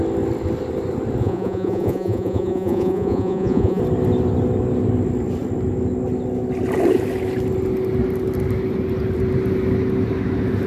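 Steady drone of a motorboat engine on the river, holding a constant pitch, with a brief rush of noise about six and a half seconds in.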